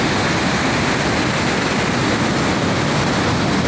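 Waterfall: white water pouring steadily through a rocky gap and churning over boulders, a continuous, even rush of water.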